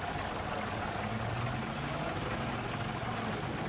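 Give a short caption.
Vintage Fordson Model N tractor's four-cylinder side-valve engine running steadily at idle.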